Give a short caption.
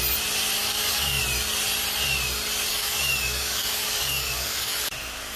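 Corded drill with an 80-grit Diablo sanding disc running against a hypalon inflatable-boat tube, grinding off old glue so the rubrail can be reglued.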